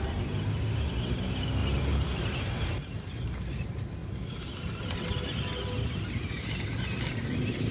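MN99S and WPL C24 scale RC 4x4 trucks driving across grass, their small electric motors and gearboxes running, with a brief drop about three seconds in.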